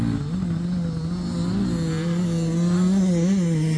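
Small dirt bike's engine running loud and close as it rides past, holding a steady pitch with small rises and dips of the throttle.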